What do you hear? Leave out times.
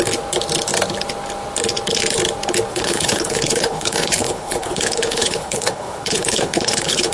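Computer keyboard typing, sped up into a fast, continuous run of faint clicks.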